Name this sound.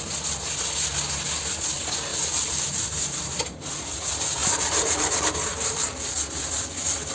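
scrubbing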